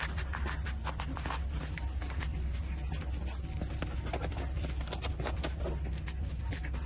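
18-day-old puppies suckling at their mother's teats: soft, irregular clicking, a few clicks a second, over a low steady hum.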